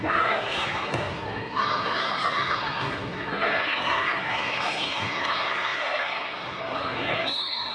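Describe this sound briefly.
Volleyball match in a gymnasium: players' and spectators' voices and calls echoing in the hall, with the thumps of the ball.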